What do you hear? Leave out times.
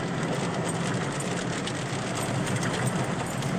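A vehicle driving on a flooded dirt road: the engine runs under a steady rush of tyres through water and mud.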